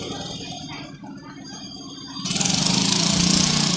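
A steady machine-like running noise, a hiss with a low hum beneath it, starts suddenly about two and a half seconds in.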